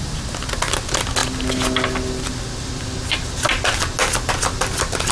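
A deck of tarot cards shuffled by hand: quick clicks and flicks of card edges, a few scattered at first, then a thick, louder run from about three seconds in.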